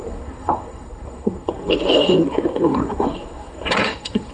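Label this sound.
telephone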